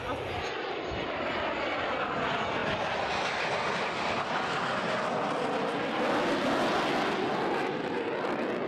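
Jet aircraft engine noise as a tailless jet drone rolls along a runway. It comes in about half a second in and swells toward the end with a sweeping whoosh as the aircraft passes.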